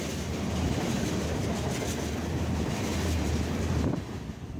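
Freight train of tank cars rolling past close by: a loud, steady rumble and wheel clatter. It drops off sharply about four seconds in as the train moves on.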